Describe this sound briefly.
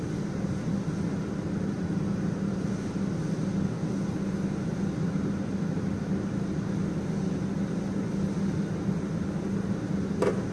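A fan motor running with a steady low hum and an even airy rush.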